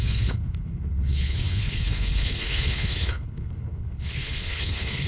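Long hissing puffs on a tube-style e-cigarette mod with a 0.6-ohm coil tank set to 40 watts: air drawn through the atomizer and vapor breathed out, in three stretches with short breaks between them.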